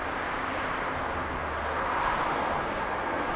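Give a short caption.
Twin-engine jet airliner at takeoff thrust, its engines making a steady rushing noise that slowly grows louder as it lifts off and climbs toward the listener.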